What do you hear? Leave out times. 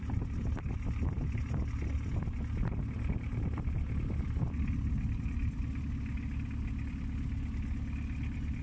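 Motorboat engine running steadily under way, a continuous low engine sound with no change in pace.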